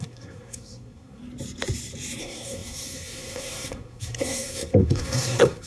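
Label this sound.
paper rubbing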